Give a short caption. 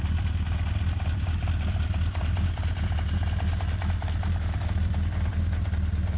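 1983 Honda CB1000's inline-four engine idling steadily.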